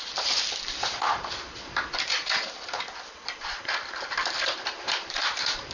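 Foil trading card packs and their cardboard box rustling and crinkling as hands pull the packs out, in a run of small scattered ticks, with one sharper click about a second in.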